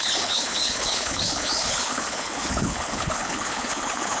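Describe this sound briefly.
Water trickling in a small grassy stream.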